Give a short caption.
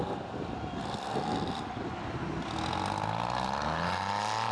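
Engines running throughout.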